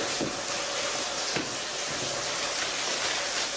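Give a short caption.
Plastic food containers, lids and grocery packets being handled on a kitchen counter, with a few sharp knocks as items are set down, over a loud steady hiss.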